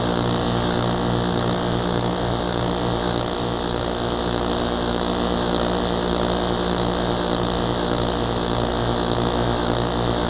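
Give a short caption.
Steady electrical mains hum with a layer of hiss, unchanging throughout: the noise floor of an old videotape transfer with no live sound on it.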